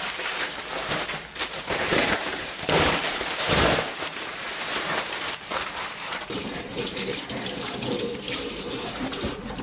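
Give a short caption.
Kitchen tap running into a sink as a large Korean green onion (daepa) is rinsed of soil.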